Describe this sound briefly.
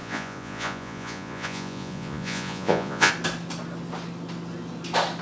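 Air-driven aquarium sponge filter bubbling, its air bubbles breaking at the water surface in irregular splashy pops and gurgles.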